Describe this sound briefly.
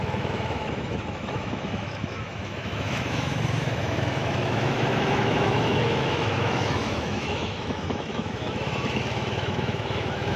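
A vehicle's engine running steadily along with wind and road noise while driving, swelling a little now and then.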